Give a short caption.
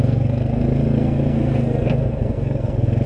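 ATV engine running steadily while riding, its pitch shifting a few times with the throttle.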